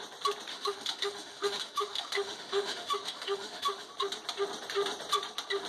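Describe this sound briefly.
Old single-cylinder desi diesel engine of the Ruston Hornsby type running steadily under load while it drives a chakki flour mill.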